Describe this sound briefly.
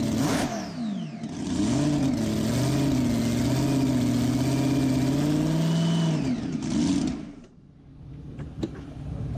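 Supercharged alcohol-burning 484 Keith Black Hemi idling with a steady tone, its revs dipping briefly a few times.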